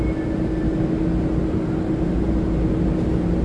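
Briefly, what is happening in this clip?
Taiwan Railway EMU3000 express train standing at the platform with its equipment humming steadily.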